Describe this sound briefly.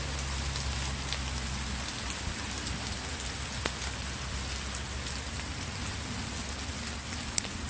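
Rain falling on foliage: a steady patter with scattered sharper drop ticks.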